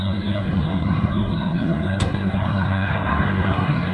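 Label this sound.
forestry machine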